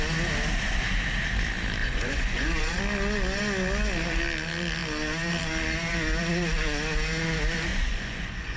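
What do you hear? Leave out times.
Dirt bike engine revving up and down as it is ridden hard over a motocross track, with wind rushing over the mounted camera's microphone.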